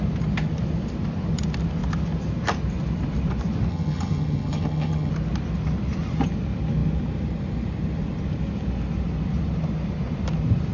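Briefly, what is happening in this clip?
Plastic clicks and knocks of a seatback tray table being handled, its latch turned and the table folded down, over the steady low hum of an airliner cabin.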